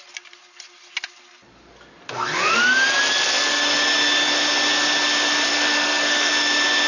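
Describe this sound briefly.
A few light knocks.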